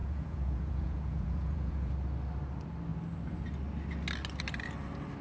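A steady low mechanical hum, with a quick run of light metallic clinks about four seconds in.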